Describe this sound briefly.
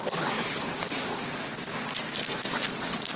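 Large dogs playing in snow, heard faintly: scattered light clicks and rustling.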